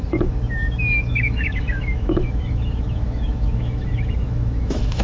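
Small birds chirping over a steady low hum, with two light taps as miniature clay brick wall pieces are set down, and a brief rustle near the end as the roof piece is handled.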